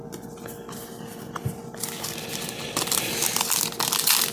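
Foil wrapper of a Topps Star Wars trading card pack crinkling and tearing as it is handled and ripped open. After a few faint clicks, the crackle starts about halfway through and grows louder toward the end.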